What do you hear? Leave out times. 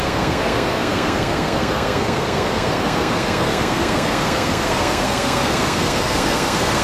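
River water pouring over a low dam and churning through whitewater below it: a steady, unbroken rushing.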